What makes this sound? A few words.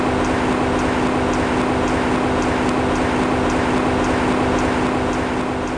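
machine hum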